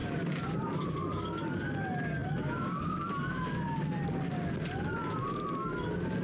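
Two police sirens wailing out of step, each gliding slowly up and down in pitch about every two and a half seconds so that their tones cross, over a steady low rumble.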